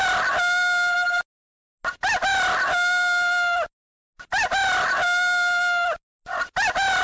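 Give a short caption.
Rooster crowing over and over: two quieter crows.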